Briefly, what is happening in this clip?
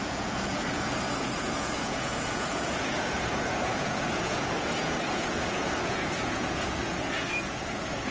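Diesel engine of a FAW semi-trailer truck, heavily loaded with steel rebar, running steadily as the rig drives slowly past on a muddy dirt road.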